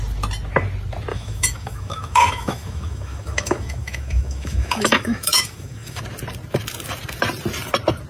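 Cutlery and dishes clinking: scattered light knocks and clinks, the loudest about five seconds in, over a low rumble that stops about halfway through.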